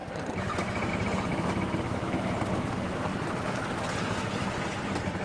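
Golf buggy driving steadily along a road: its motor running, with a continuous rumble of tyre and road noise.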